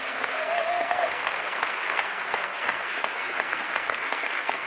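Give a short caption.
A large audience in a lecture hall applauding.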